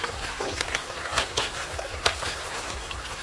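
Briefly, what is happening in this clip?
Footsteps through brush, with a steady high thin tone behind them.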